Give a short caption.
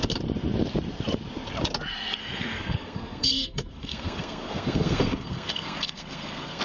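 Jingling and rustling of a police officer's keys and duty gear against a body camera as he moves about and gets in and out of a Ford police SUV, with the vehicle's engine running.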